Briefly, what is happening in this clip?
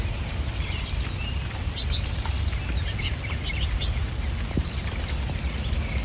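Songbirds chirping and singing: many short, high calls and trills scattered throughout, over a steady low background of rain and outdoor noise.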